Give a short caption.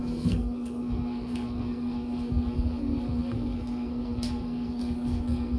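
A steady electrical appliance hum at one fixed pitch, with a few soft clicks of chewing scattered over it.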